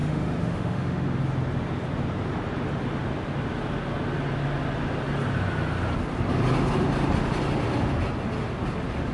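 Street traffic noise: a steady roadway rumble with an engine hum, which swells louder for a couple of seconds as a vehicle goes by close, past the middle.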